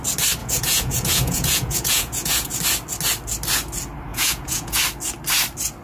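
Handheld trigger spray bottle squirted over and over, misting water onto an eagle-owl: short hisses about three or four a second, with a brief pause about four seconds in, stopping near the end.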